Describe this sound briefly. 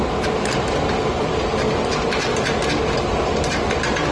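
Scattered small clicks and taps of a metal circular cable connector being pushed into its socket and its locking collar turned, over a steady hum.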